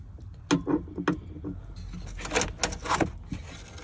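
Sharp clicks and metallic clinks of a socket extension and screws knocking against a car speaker's plastic frame and the rear side trim panel as the speaker is positioned for screwing in. A handful of separate knocks, the loudest about half a second in and around two and a half seconds in.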